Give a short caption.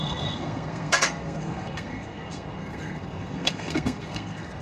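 Steady low background hum.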